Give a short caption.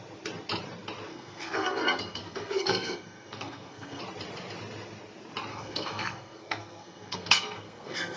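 Metal spatula scraping and tapping against a kadai as eggs are stirred and broken up into a scramble. The strokes are irregular, with a few sharper clicks.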